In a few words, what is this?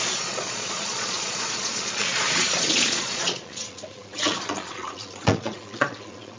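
running water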